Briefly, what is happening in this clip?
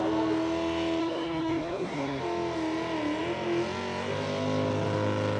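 Hot rod V8 pulling tractor's engine running flat out at high revs under load as it drags the weight-transfer sled.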